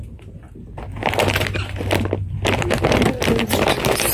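Rapid crinkling and crackling of a plastic snack bag being handled, starting about a second in after a short quiet moment.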